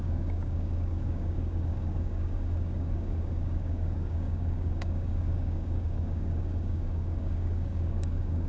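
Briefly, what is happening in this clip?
Steady low rumble of a car driving.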